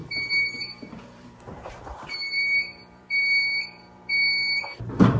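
Fire alarm control panel's buzzer sounding a high, pulsing tone in groups of three beeps with a pause between groups, the temporal-three evacuation pattern. It is the only alarm sound here, because the speakers on this floor are silent. A loud knock comes near the end.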